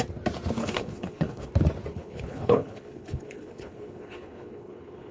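Cardboard shipping box being pulled open and handled: rustling, scraping and knocking of the flaps and the canned-soup tray in quick irregular bursts over the first three seconds, then it quietens.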